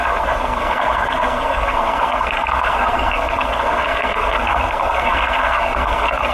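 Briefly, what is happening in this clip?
Muffled sound of a shallow stream as heard from a camera underwater.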